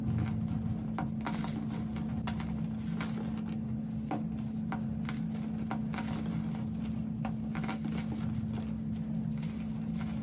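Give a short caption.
Compressed baking soda blocks crumbling and crunching as they are squeezed and rubbed by hand.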